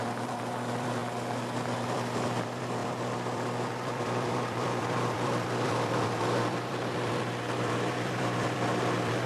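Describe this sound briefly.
Steady drone of a single-engine light aircraft's engine and propeller heard from inside the cabin in flight: a constant low hum with an even wash of air noise.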